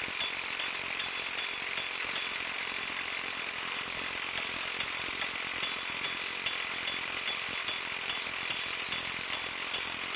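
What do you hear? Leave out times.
Pneumatic air hammer hammering rapidly and continuously against the inner hub of a 2005 Land Rover Freelander front wheel bearing, driving the hub centre out of the bearing.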